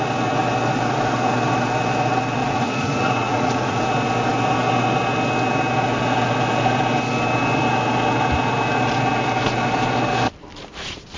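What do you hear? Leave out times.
Small shop dust collector's blower running steadily, a high whine over a low hum, sucking sawdust off the floor through 4-inch flexible hoses.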